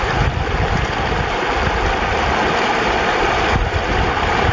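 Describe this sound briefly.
Shallow river running over a stony riffle, a steady rush of water, with wind buffeting the microphone in uneven gusts.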